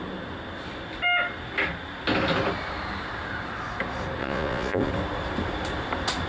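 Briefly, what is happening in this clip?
Shonan Monorail car standing at a station.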